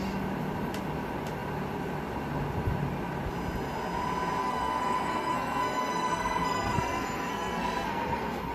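Tamiya radio-controlled Scania truck running: a steady engine-like rumble, with a whine from its electric drive as it pulls forward from about three and a half seconds in until about eight seconds in.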